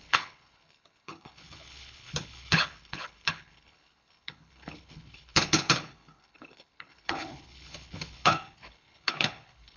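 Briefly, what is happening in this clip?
Scrambled eggs sizzling in a frying pan while a utensil stirs them, scraping and knocking against the pan again and again.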